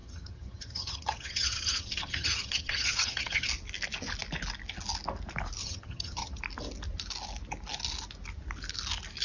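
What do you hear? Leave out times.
Shih Tzu biting and chewing a hand-held slice of watermelon.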